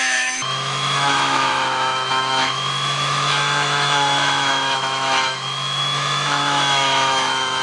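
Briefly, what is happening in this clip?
A handheld rotary tool (Dremel) with a bonsai nibbler carving bit whines as it cuts into the live trunk wood of a Japanese maple. Its pitch wavers and dips as the bit bites into the wood.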